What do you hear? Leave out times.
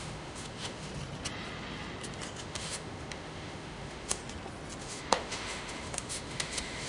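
Sheet of white origami paper crinkling and crackling in the hands as a paper crane is folded and shaped, with scattered sharp crackles.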